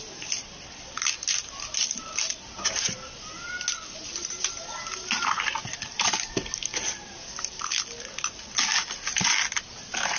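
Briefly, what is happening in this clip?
Coarse salt being rubbed by hand onto raw, scaled tilapia pieces in a basin: irregular gritty crunching and scraping of salt grains against wet fish skin.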